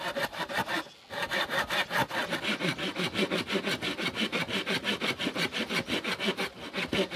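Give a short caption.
Hand saw cutting through a thick green bamboo culm in rapid back-and-forth strokes, with a few short pauses.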